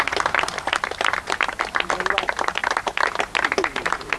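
A small group of people clapping: scattered applause of irregular, sharp claps.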